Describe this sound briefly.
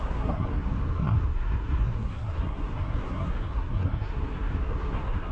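Steady wind buffeting on a helmet-mounted GoPro 10's microphone from riding a bicycle, a continuous low rumble with a hiss above it.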